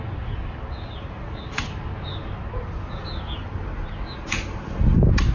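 Three sharp clicks from hands working at a dirt bike's handlebar, one a little under two seconds in and two near the end, the last with a low thump, over a low rumble. Small birds chirp faintly and repeatedly in the background.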